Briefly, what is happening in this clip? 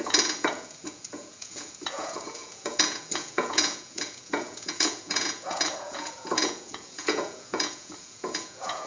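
A metal spoon stirring and scraping sliced onion and garlic around a steel pan of hot oil.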